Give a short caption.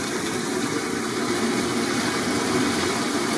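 Fish curry boiling hard in a large aluminium pot on a stove: a steady rushing noise with sizzling and bubbling.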